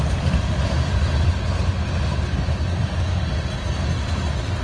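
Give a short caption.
Freight train cars (gondolas, covered hoppers and tank cars) rolling past, wheels clicking over rail joints above a steady low rumble.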